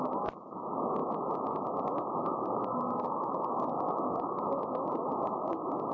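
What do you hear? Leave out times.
Shortwave receiver tuned to 6180 kHz giving a steady, muffled hiss of band noise with frequent crackling static clicks and faint passing tone fragments.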